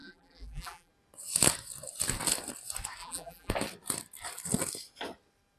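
Irregular rustling and scuffing from about one and a half seconds in, clothing rubbing against a clip-on microphone as its wearer moves.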